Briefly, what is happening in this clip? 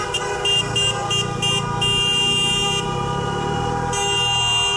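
Car horns honking: a long blast.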